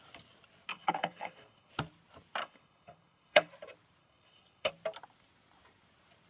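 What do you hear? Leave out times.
Hand tools striking wood.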